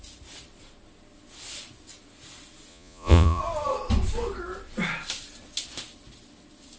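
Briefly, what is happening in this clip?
Large sheet of cement backer board being handled and set down over a mortar bed on a plywood subfloor: scattered knocks and thumps with scuffing.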